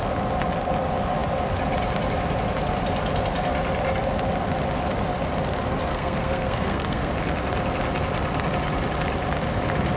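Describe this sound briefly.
Steady drone of the container ship Hyundai Smart's engines and onboard machinery as it passes close by: a low rumble under a few steady hum tones.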